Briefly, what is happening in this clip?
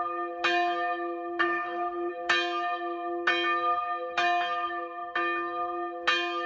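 Single swinging church bell, a 130 kg bell tuned to d2 and cast in 1772 by Carl Jacob Linderberg, rung close up in its belfry to call people to a service.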